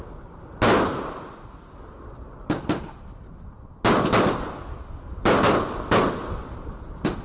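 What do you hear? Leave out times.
Lesli 'Carmageddon' firework battery firing shot after shot: sharp launch thumps and aerial bursts with crackle.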